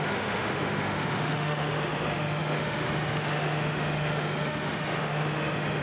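Scrap metal shredding plant machinery running: a loud, steady industrial noise with a constant low hum beneath it.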